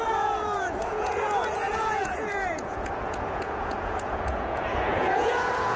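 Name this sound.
crowd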